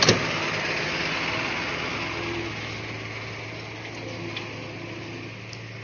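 Truck engine idling: a steady low hum under a hiss that slowly fades. A single sharp knock comes about a third of a second in.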